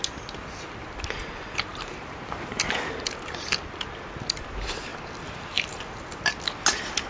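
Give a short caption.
Someone eating goat meat curry with rice: close chewing and crunching, with irregular sharp clicks throughout.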